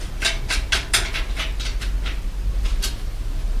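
Irregular sharp metallic clicks and taps from hands working on bicycle parts during an inner-tube change, over a steady low hum.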